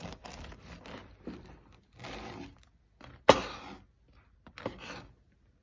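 Miyabi serrated bread knife sawing through the crusty crust of a sourdough loaf in a run of rough scraping strokes. A single sharp knock just past halfway, then one short scrape and quiet.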